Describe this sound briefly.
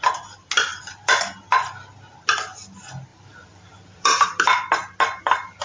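A wooden spatula and a ghee container knocking and scraping against a nonstick frying pan as ghee is added and spread.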